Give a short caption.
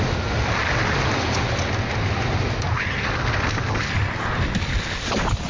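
Wind buffeting the microphone of a camera mounted on a windfoil rig, with a heavy low rumble over the hiss of water rushing past.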